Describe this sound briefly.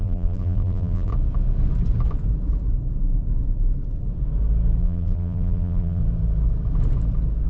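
Ford Ranger 2.2 four-cylinder turbodiesel running at low speed, heard from inside the cab, with a steady low drone and tyre rumble from the rutted dirt track.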